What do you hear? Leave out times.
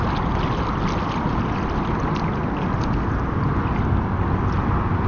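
Water splashing and gurgling against a kayak.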